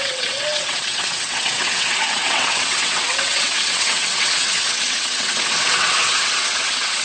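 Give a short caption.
Flour-dusted chicken wings deep-frying in hot oil in a wok: a steady sizzle.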